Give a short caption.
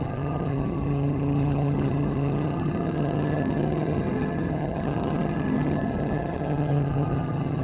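KTM Duke 125's single-cylinder four-stroke engine heard from the rider's seat, revving up and easing off again and again at low speed inside a covered car park.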